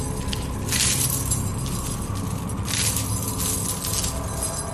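Background ambience track: a steady low rumble with jangling metallic clinks about a second in and again around three and four seconds.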